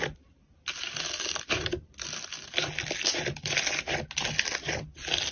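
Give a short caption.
Hands squeezing and kneading slime: a dense stream of quick sticky crackles and pops.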